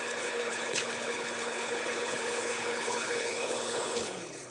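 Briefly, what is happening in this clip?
Hot-air popcorn popper running: a steady motor and fan hum with a dense crackle of kernels popping and popcorn landing in the bowl.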